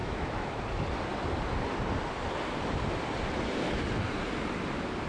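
Small sea waves breaking and washing up over the sand at the shoreline, a steady surf wash, with wind rumbling on the microphone.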